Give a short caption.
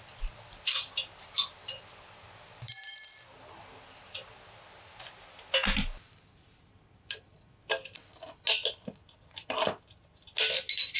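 Metal hand tools clinking and scraping on old brake lines and drum brake hardware.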